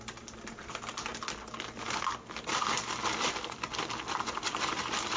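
Plastic bag of light brown sugar crinkling as it is handled, a rapid run of crackles that grows denser and louder about halfway through.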